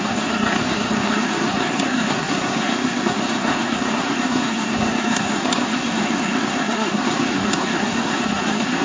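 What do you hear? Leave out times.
1996 Kawasaki Voyager 1200's inline-four engine idling steadily at about 1,000 rpm.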